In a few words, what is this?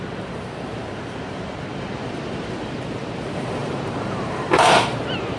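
scissors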